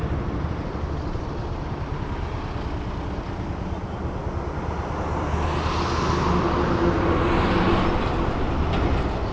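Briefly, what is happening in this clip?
Motorcycle riding on a highway.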